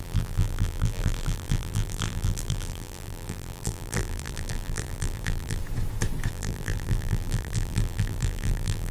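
Light, irregular clicks and ticks of small metal parts of a Daiwa Sealine 400H conventional fishing reel being handled as the side-plate screws are started into their holes, several clicks a second.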